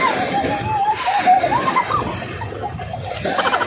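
A high-pitched voice calling out over splashing and sloshing of seawater as people move around a rubber inner tube in shallow water.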